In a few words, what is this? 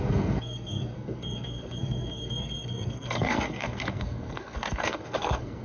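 treadmill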